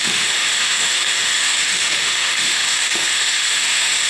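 Chopped onion and tomato sizzling in hot oil in a kadai: a steady, fast crackle as the vegetables lightly fry.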